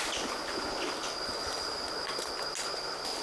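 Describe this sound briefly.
A jungle insect chorus holds one steady high-pitched whine.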